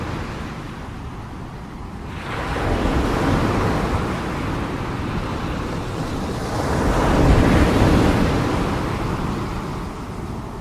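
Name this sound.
ocean waves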